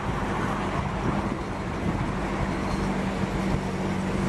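Steady engine and road noise of a car driving, with a low steady hum underneath.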